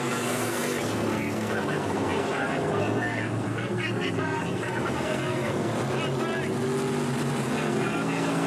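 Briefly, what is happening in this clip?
Super Street dirt-track race car engines running around the oval, their pitch rising and falling as the cars accelerate and pass.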